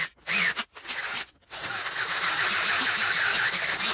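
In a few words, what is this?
drill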